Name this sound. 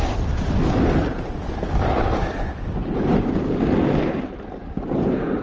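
snowboard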